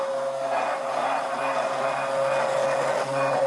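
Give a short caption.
Immersion (stick) blender running in a glass measuring cup, emulsifying egg and oil into mayonnaise.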